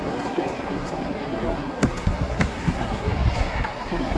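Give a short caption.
Fast river current rushing and swirling past granite boulders at the bank, a steady wash of water noise.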